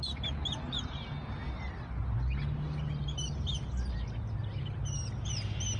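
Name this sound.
bird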